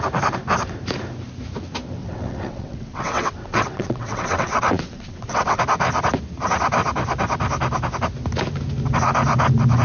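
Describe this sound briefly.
Steel medium italic nib of a Conid Bulkfiller Regular fountain pen scratching faintly across paper in short stroke-by-stroke runs with brief pauses as letters are written.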